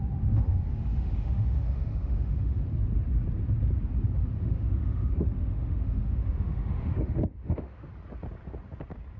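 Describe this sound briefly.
Car moving along a road, heard from inside the cabin: a heavy low rumble of wind and road noise.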